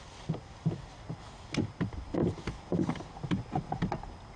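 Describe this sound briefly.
Irregular knocks and clunks of a cordless drill and the bilge pump hose being handled against the hollow plastic hull of a small boat.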